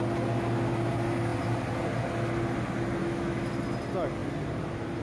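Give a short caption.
A vehicle engine running close by: a steady, loud hum that holds one pitch throughout.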